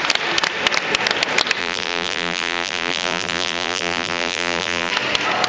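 Audience applauding, with individual claps close by standing out sharply from the crowd.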